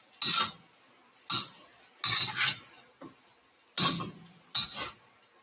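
A utensil scraping and clanking against a cast iron pan while stirring frying rice: about six separate sharp strokes roughly a second apart, with near quiet between them.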